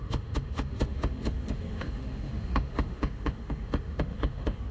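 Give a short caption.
A meat cleaver chopping roast meat on a thick round wooden chopping block.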